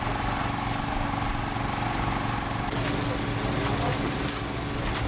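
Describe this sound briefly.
Small petrol engine of a portable hydraulic rescue-tool power unit running steadily.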